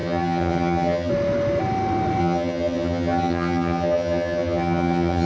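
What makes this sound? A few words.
crossing alarm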